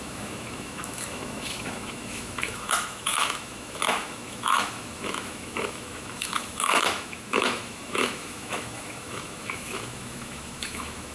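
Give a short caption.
Close-up eating sounds: sharp crunches and chewing of crisp, heavily toasted food, a burger and fries, coming in clusters of crunches with quieter chewing between.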